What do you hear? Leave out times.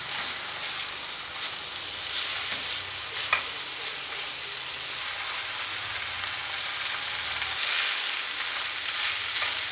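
Cooked biryani rice being stirred into hot tomato masala in a non-stick pan with a wooden spatula: a steady sizzle with the scrape of the spatula.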